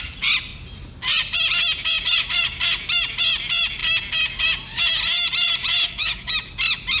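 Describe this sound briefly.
Small green parakeets (maritacas) screeching: long runs of rapid, harsh, repeated calls, broken by a few short pauses.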